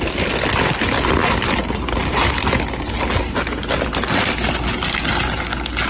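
Plastic poly mailer bag being ripped open and handled, in irregular bursts of crinkling and rustling.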